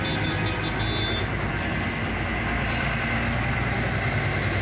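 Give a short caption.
Trucks and cars driving past with horns honking.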